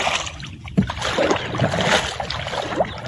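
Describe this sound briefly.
A paddle stroking through shallow marsh water beside a wooden dugout canoe.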